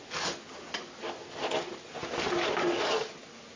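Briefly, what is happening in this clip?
Rustling and scraping as a Flycam DSLR Nano handheld stabilizer is drawn out of the fitted foam cutout in its case, in several irregular strokes.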